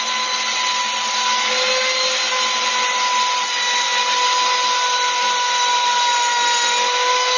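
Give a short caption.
Compact trim router running at high speed with a steady whine, its bearing-guided flush-trim bit cutting the overhanging edge of a formica laminate sheet flush with the tabletop. The pitch wavers slightly as the bit works along the edge.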